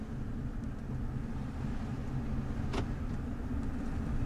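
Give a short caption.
Car driving, heard from inside the cabin: a steady low drone of engine and road noise.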